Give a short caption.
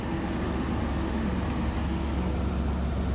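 Steady low rumble inside the cabin of a 2006 Kia SUV with its engine running.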